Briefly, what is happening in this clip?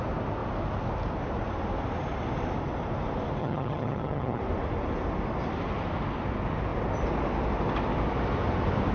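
Highway traffic with trucks driving past.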